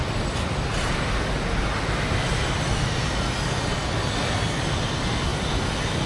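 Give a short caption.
Steady vehicle noise: a continuous low rumble with hiss, unbroken throughout.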